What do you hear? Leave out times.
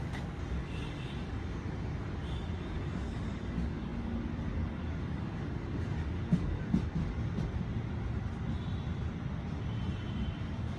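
Electric commuter train moving along the station platform: a steady low rumble of wheels on rails and running gear, with two sharp clacks late on.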